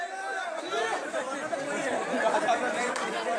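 Crowd of men, many voices talking over one another in a continuous babble.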